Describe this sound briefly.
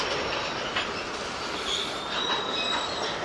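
Freight train of covered hopper cars rolling past, its steel wheels squealing in thin, high steady tones against the rails over a steady rumble, with a few faint clicks.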